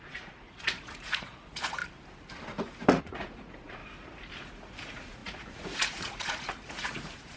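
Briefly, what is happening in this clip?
Rain pouring down outside an open school bus door, with splashing steps in rubber boots and scattered knocks as someone climbs up into the bus.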